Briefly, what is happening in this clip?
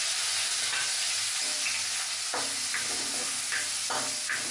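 Washed rice sizzling in hot ghee in a metal kadhai, the hiss starting suddenly as the rice goes in: the rice is being roasted in ghee.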